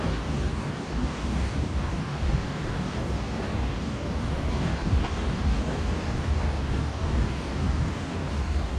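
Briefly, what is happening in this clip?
Sea surf washing over a rocky shore, with wind rumbling on the microphone.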